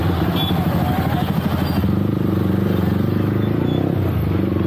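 Yamaha motorcycle engine running steadily at low riding speed, close up on a camera microphone mounted on the bike, its note shifting slightly about two seconds in. Street traffic noise is underneath.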